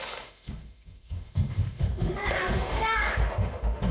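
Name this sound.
stirring spoon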